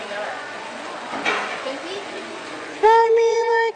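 Fountain jets splashing steadily into a pool, with faint voices in the background. About three seconds in, a person right at the microphone lets out a loud, steady-pitched held vocal sound for about a second.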